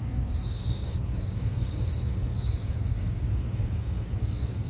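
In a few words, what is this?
insects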